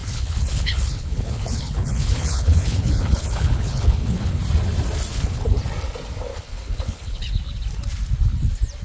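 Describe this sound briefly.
A horse wading through a muddy pond, its legs sloshing the water, under a steady low rumble of wind on the microphone. A voice calls out briefly.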